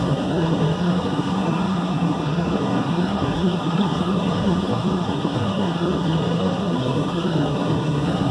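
Steady background hum and hiss, even throughout with no distinct events, like the ventilation of a large room.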